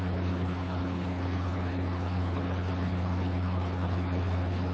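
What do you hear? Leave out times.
Amtrak passenger coaches rolling slowly past along the platform, a steady low hum over an even rumble of wheels on rail.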